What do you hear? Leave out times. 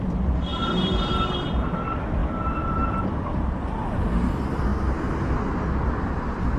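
Road traffic noise with heavy low rumble on the microphone.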